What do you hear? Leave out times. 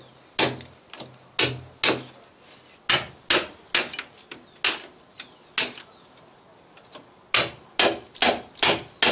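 Hammer blows on a steel chisel chipping a hole through a concrete block wall for a pipe.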